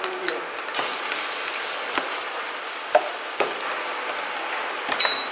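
Minced garlic sizzling in hot cooking oil, the hiss growing stronger about half a second in, while a spatula stirs it and knocks against the pan several times.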